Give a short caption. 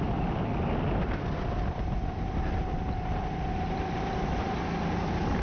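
Go-kart engine running at racing speed, heard from on board with wind buffeting the microphone.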